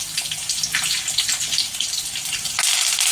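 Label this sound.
frying oil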